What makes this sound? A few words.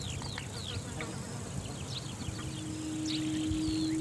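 buttonquail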